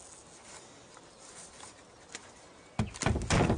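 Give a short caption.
Handling noise from foam model-airplane parts: irregular clicks, taps and rustles as styrofoam pieces and bamboo skewers are fitted together.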